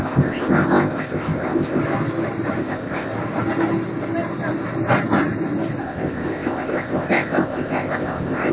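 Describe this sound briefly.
Blackpool tram running along its track, heard from inside the car.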